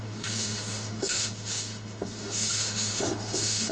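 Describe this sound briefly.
Hands rubbing a crumbly flour-and-ghee mixture in a stainless steel bowl.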